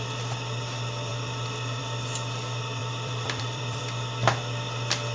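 Steady low electrical mains hum, with one light knock near the end.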